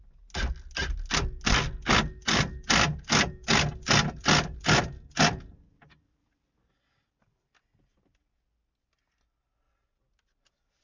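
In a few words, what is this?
power driver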